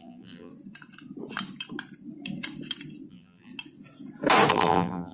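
Light metal clicks and clinks of valve rocker arm parts being handled and fitted into a Suzuki Hayate cylinder head. There is a louder clatter near the end.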